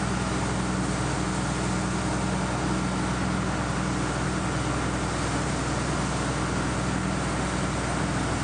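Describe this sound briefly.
A fire hose jet spraying water in a steady hiss, over a steady low engine drone, as water is played onto leaking chlorine cylinders to knock down the gas.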